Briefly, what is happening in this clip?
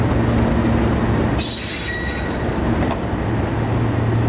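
Two Class 37 diesel locomotives, each with an English Electric V12 engine, running as they haul a scrap train past with a steady low drone.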